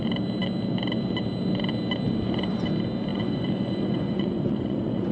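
Steady car road and engine noise heard from inside the cabin, with a handheld RF meter's speaker giving short, irregular beeps through the first half. The beeps are the meter's audio signal for pulsed microwave transmissions, which the driver takes for smart meters.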